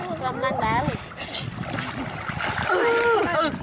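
People's voices talking and calling over a steady background noise, with one drawn-out call about three seconds in.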